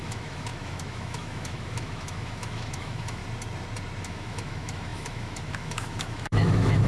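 Car engine and road noise heard inside the cabin: a steady low hum with faint regular ticking, which jumps abruptly much louder about six seconds in as the car drives along the road.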